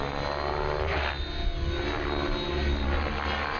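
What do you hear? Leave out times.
Compass 6HV electric RC helicopter in flight: a steady whine of the motor and rotor blades, with higher sweeps that rise and fall as it manoeuvres.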